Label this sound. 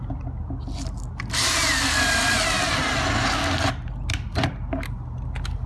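power drill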